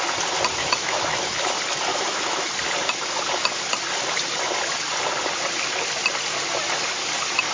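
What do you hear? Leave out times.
Stream water running steadily.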